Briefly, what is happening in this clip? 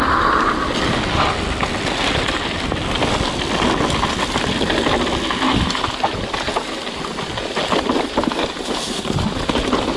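Mountain bike rolling down a dirt trail. Tyres run on dirt and gravel with many small rattles and knocks from the bike, and wind rushes over the microphone.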